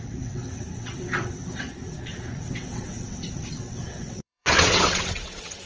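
A few faint clicks and knocks, then, after a cut near the end, water running from a hose into a stainless steel basin, a steady splashing rush.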